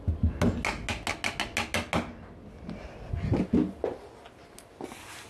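A quick run of about ten sharp knocks, roughly five a second, followed a second later by a few duller, heavier knocks.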